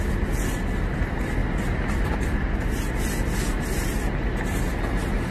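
Small paint roller rolling back and forth over resin-soaked fibreglass mat, a repeated rubbing swish with each stroke, over a steady low rumble.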